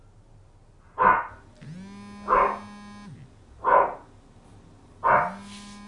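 A dog barks four times, single barks about a second and a half apart. Between the barks a mobile phone rings twice, each time with a steady buzzing tone lasting about a second and a half.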